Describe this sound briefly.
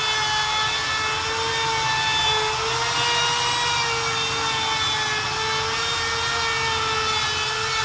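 Handheld electric router running with a steady whine as it cuts a groove along an aluminium composite panel.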